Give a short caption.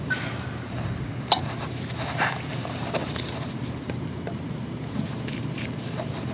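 Ratcheting PVC pipe cutter clicking as its blade is closed on a three-quarter-inch PVC irrigation pipe.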